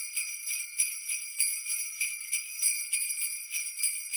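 Sleigh bells jingling, shaken in a steady rhythm of about three shakes a second, with a bright high ringing and nothing low beneath it.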